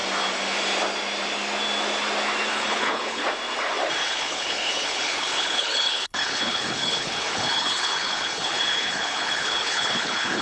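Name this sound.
jet engine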